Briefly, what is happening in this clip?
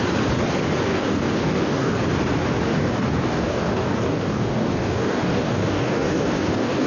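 Waterfall cascading over rocks into a pool: a steady, unbroken rushing of water.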